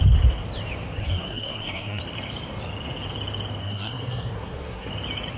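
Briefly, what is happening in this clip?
Gentle rain with a steady outdoor chorus of small calling animals.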